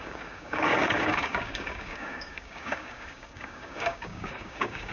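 A folding table being set up: a brief scraping rustle about a second in, then scattered clicks and knocks.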